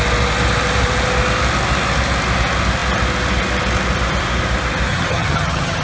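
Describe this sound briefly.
Diesel engines of two Massey Ferguson tractors running hard under load, hauling a heavily loaded trolley through soft field ground.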